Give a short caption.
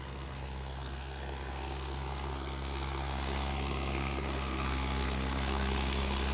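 Mahindra Arjun 605 DI tractor's four-cylinder diesel engine pulling at steady revs in first gear, hauling a fully loaded trolley of about 150 quintals up a steep climb.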